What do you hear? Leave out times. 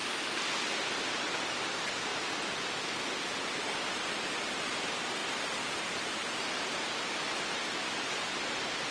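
River floodwater rushing fast across and beside a flooded boardwalk: a steady, even hiss of moving water that neither rises nor falls.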